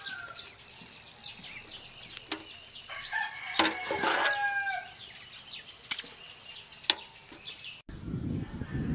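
Chickens calling, with a rooster crowing once about four seconds in, plus a few sharp clicks.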